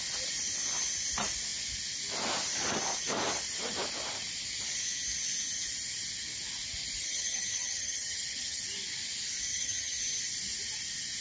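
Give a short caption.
A steady, high-pitched insect chorus of crickets and other night insects.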